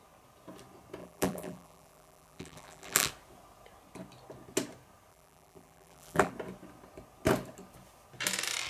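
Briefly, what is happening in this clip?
K'nex plastic rods and connectors clicking as they are snapped together by hand: a handful of sharp, separate clicks at uneven intervals.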